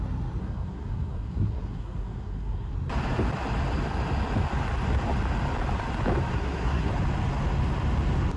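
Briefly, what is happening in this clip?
Road, tyre and engine noise heard from inside a moving vehicle: a loud, steady low rumble.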